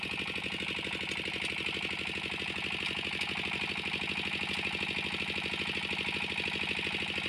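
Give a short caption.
Single-cylinder diesel engine on a generator set, hand-cranked.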